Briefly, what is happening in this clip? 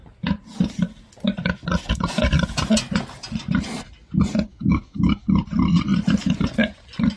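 Pigs grunting: quick runs of short, low grunts.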